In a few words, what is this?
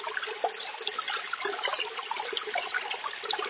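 stream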